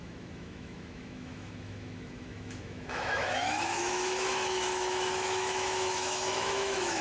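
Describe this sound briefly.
Low steady hum.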